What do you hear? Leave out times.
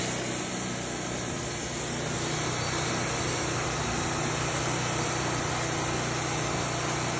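Wood-Mizer portable band sawmill running steadily, its engine driving the band blade through a log.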